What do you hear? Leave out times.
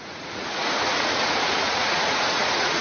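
Waterfall and its creek rushing over mossy rocks close by: a steady, loud roar of water.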